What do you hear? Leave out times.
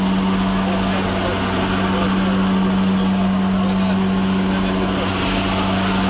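Engine and propeller drone of a jump plane heard inside its cabin in flight: a loud, unbroken low hum with a strong steady tone above it.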